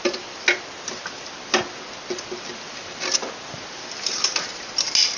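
Irregular light clicks and knocks of metal parts being handled at an opened Ford Model T transmission, with one sharp click near the end.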